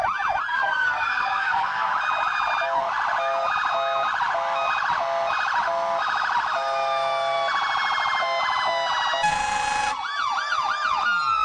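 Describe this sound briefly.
Several fire-apparatus sirens sounding at once, overlapping slow wails that glide up and down.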